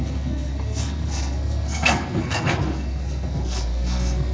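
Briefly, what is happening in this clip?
Wheeled hydraulic excavator's diesel engine running steadily under load as its bucket digs and scrapes rubble and earth, with repeated clanks and bangs of metal on debris.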